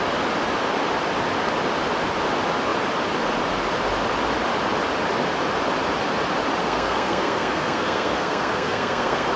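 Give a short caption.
Steady rush of flowing river water, an even hiss that holds at one level throughout.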